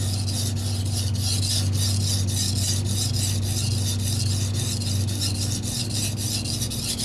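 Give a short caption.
Tojiro 150 mm petty knife, Shirogami white steel No. 2, being stroked rapidly back and forth on a wet whetstone: a steady, rhythmic grinding rasp of steel on stone as the edge bevel is sharpened.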